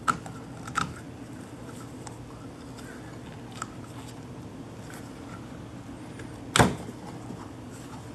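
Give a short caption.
Brake caliper piston and parts handled on a workbench: a few light clicks and taps.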